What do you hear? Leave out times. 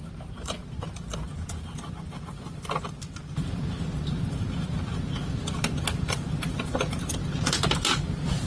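Small metal clinks and rattles of a screwdriver and loose screws being handled while the screws come out of a car's dash faceplate.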